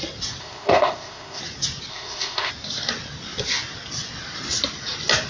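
Irregular light clicks and taps of two metal spoons on a wooden stick being handled and set onto a plastic bucket, with one sharper knock about half a second in and two more near the end.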